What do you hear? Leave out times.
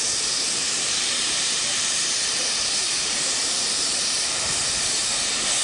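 Steam escaping from beneath the front of a saddle-tank steam locomotive standing still.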